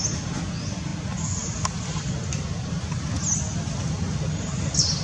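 A steady low rumble like distant road traffic, with short high chirps five or so times and a single click about two seconds in.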